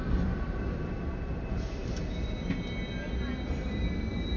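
Hong Kong double-deck electric tram running with a steady low rumble, its wheels squealing on the rails in thin high tones that shift higher about halfway through.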